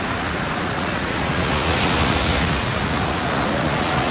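Surf breaking and washing over the shore in a steady rush of white water, swelling a little about two seconds in.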